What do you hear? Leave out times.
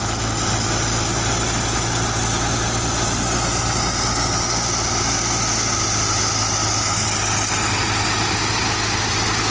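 Tractor-powered wheat thresher running steadily at work, a constant loud drone of the tractor engine and the spinning threshing machine.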